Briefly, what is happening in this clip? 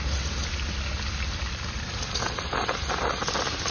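Water from a garden hose spraying onto a freshly solidified, still-hot aluminum casting, a steady hiss and sizzle as it flashes to steam.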